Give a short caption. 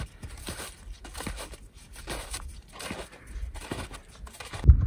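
Touring skis with climbing skins sliding uphill over crusty snow, an irregular run of crunching and scraping strides.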